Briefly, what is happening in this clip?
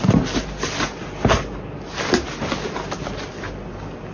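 A cardboard shipping box being torn open by hand: tape ripping, flaps pulled apart and the packaging crackling, with scattered knocks and scrapes as the product box is lifted out.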